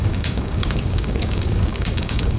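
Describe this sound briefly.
Fire crackling: a steady low rumble with irregular pops and snaps, a few of them sharper and louder.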